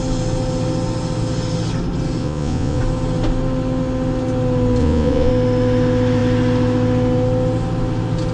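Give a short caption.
Caterpillar 432F2 backhoe loader's diesel engine running steadily under load, heard from inside the cab while the backhoe digs.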